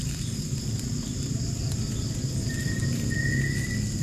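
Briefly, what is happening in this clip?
Woodland night-and-day ambience: insects shrilling steadily at a high pitch over a low steady rumble.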